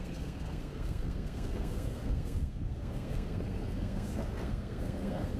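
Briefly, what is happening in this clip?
Airport terminal hall ambience: a steady low rumble with indistinct voices of people around and occasional faint footsteps and clicks.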